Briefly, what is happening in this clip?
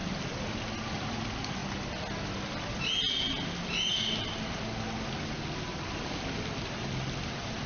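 Small garden waterfall splashing steadily into a koi pond.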